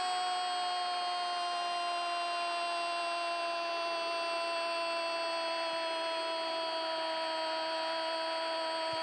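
A male football commentator's long drawn-out "gol" cry, one unbroken held note lasting about ten seconds and sinking slightly in pitch, calling a goal just scored.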